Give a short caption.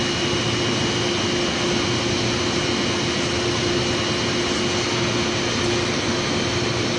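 PVC foam board extrusion line running.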